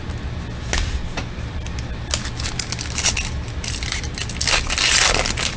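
A foil trading-card pack being torn open and crinkled by hand: a few small clicks first, then bursts of crackly tearing that are loudest about five seconds in.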